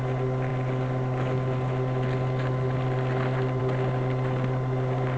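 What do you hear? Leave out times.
A steady mechanical hum with several overtones.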